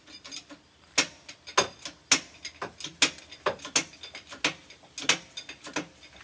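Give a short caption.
A Detroit Diesel 8V71 two-stroke V8 bus engine runs loud, its pitch falling as the revs drop back toward idle.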